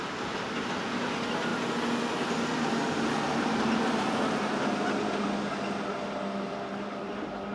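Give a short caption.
Bell B45E articulated dump truck driving past.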